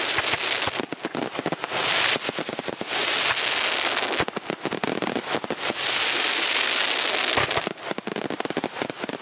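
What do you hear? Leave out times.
Aerial fireworks display.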